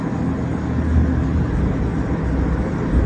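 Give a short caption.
Wind buffeting the microphone in an irregular low rumble, with a faint steady hum underneath.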